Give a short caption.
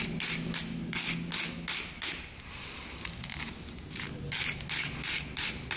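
Fuel petcock being twisted in the gas tank's threaded outlet.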